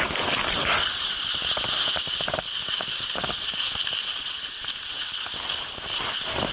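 Steady hiss of skis sliding over snow, with irregular crunches of steps in the snow scattered through it.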